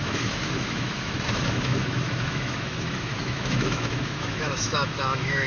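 Truck engine and road noise heard from inside the cab while driving, a steady low rumble.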